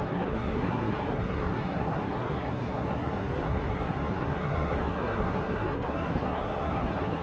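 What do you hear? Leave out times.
Airbus A319 jet engines running as the airliner lines up and starts its takeoff roll: a steady rumble with a faint steady whine.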